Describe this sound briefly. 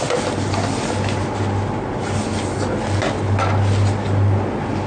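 Handling noise from a Canon Selphy CP1500 photo printer's plastic casing: a few sharp plastic clicks and taps as it is turned over in the hands and its front paper-tray cover is folded open, over a low steady hum.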